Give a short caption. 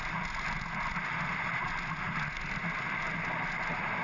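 Water rushing and spraying around a stand-up paddleboard as it rides a wave, with wind buffeting the microphone; a steady, loud rush with no pauses.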